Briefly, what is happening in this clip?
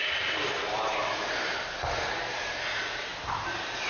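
Scattered thuds on a gym's rubber floor, about seven of them at irregular intervals, over a background of indistinct voices in a large room.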